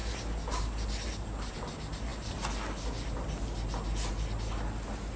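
Marker pen writing on a Post-it easel pad sheet: short strokes at uneven intervals, over a low steady room hum.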